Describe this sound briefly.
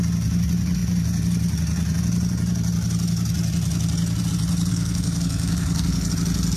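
Ducati Streetfighter V4 SP's V4 engine idling steadily with its STM dry clutch fitted, the dry clutch rattling over the idle exhaust note.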